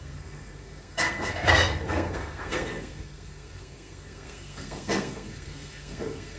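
Tea being drunk from a small glass: a handful of short, light clinks and sips, the loudest about one and a half seconds in.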